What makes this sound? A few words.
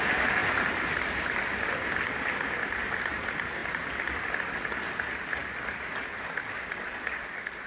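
audience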